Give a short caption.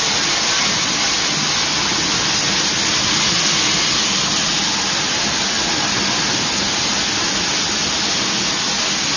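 High-pressure water jet hissing steadily as it sprays the coil fins of a split air conditioner's indoor unit during a wash.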